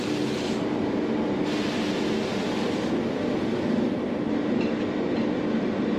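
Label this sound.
tyre changer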